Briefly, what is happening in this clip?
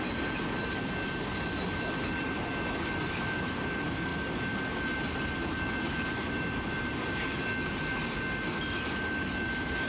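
Freight train of autorack cars rolling past: a steady, loud rumble of steel wheels on rail with a constant high-pitched tone running through it.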